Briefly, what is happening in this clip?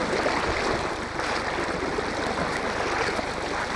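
Steady flowing water of a small stream's current, with the splashing of rubber chest waders stepping through the water.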